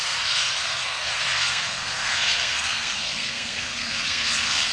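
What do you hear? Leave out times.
ATR 72-600 turboprop's twin Pratt & Whitney PW127 engines and propellers running as the airliner rolls along the runway.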